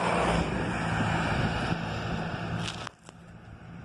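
A van driving past close by on the highway, a steady rush of engine and tyre noise over a low hum that is loudest in the first half second. About three seconds in there is a sharp click, and the sound then drops off sharply.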